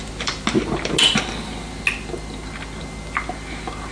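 Scattered small clicks and taps of a drinking glass and a plastic drink bottle being handled and drunk from, with one sharp click about a second in and a smaller one a second later.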